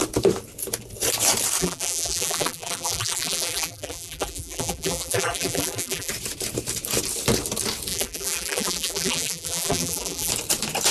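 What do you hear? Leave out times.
A cardboard shipping parcel being torn open by hand: packing tape and cardboard ripping and clear plastic wrapping crinkling, in uneven spurts with the odd sharp rip.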